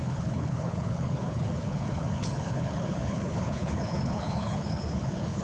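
Steady low outdoor rumble with a hiss above it, even in level throughout, with a single faint click about two and a half seconds in and a few brief, faint high chirps in the second half.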